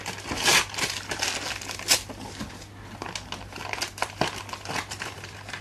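Gift wrapping paper crinkling and rustling in the hands as a long wrapped parcel is turned over and unwrapped, in irregular bursts with a few sharper crackles.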